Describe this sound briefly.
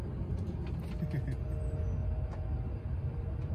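Steady low rumble of a moving train heard inside the carriage, with a few faint knocks.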